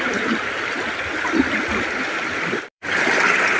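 Floodwater rushing over a road, a steady rush of flowing water. It cuts out for a split second about three seconds in, then resumes slightly louder.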